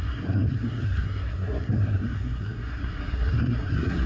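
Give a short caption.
Wind buffeting the microphone in uneven gusts over a steady rush of water from a boat moving through choppy waves.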